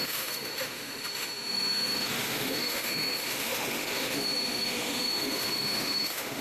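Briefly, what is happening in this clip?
Upright bagless vacuum cleaner running steadily with a high whine, pushed back and forth over a rug, with a crackle of confetti and glitter being sucked up. The sound swells and dips a little with each pass.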